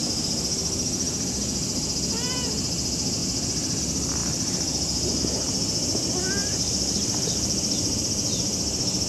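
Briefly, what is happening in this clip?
Steady, high-pitched drone of summer insects.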